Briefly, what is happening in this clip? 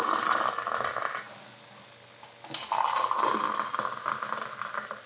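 Water poured from an electric kettle into two ceramic mugs, one after the other.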